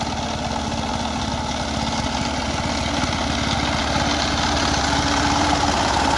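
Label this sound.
power tiller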